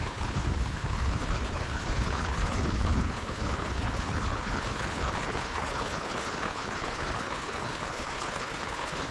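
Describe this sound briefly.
Heavy rain falling steadily on a rice paddy and flooded marsh water: a dense, even hiss, with low rumbles swelling and fading now and then.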